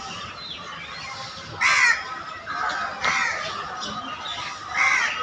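Crows cawing in the trees: a few short, harsh caws, the loudest about two seconds in, with more near three and five seconds.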